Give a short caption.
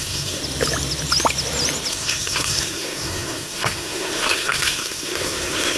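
Hands digging and groping in thick wet mud and shallow muddy water.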